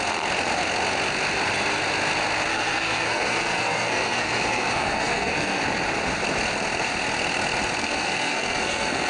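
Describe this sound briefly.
Kart racing engine heard onboard at race speed. It is a World Formula Briggs & Stratton four-stroke, and its pitch climbs as it accelerates and dips as the driver lifts for the corners. Wind noise on the microphone runs underneath.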